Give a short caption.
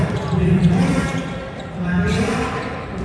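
Loud voices in a gymnasium during a basketball game, with a basketball bouncing on the court.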